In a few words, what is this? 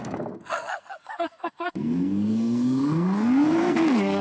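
car engine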